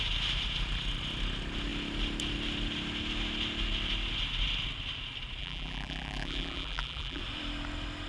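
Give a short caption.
Single-cylinder dual-sport motorcycle engine running under way, with rushing wind noise. The engine pitch holds steady.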